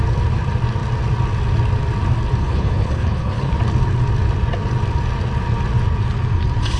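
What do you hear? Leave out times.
Wind buffeting the microphone of a camera on a moving bicycle, together with road noise, making a steady low rumble with a faint steady whine underneath.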